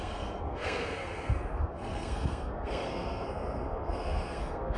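A man breathing hard from the effort of hiking uphill, one breath about every second, with a few soft footsteps on a muddy trail.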